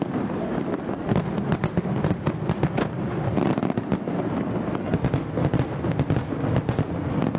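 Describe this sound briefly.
Fireworks display: aerial shells and crackling stars going off in rapid, overlapping bangs and crackles, a dense, continuous barrage.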